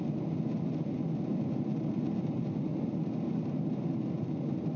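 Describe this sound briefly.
Steady cabin noise of a Boeing 777-300ER climbing out, heard from a window seat beside the wing: GE90 engines and airflow together as a dense low rumble that holds level throughout.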